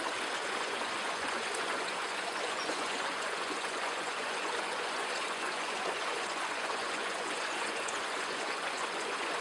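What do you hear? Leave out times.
Shallow river rushing over rocks and small rapids, a steady rush of water.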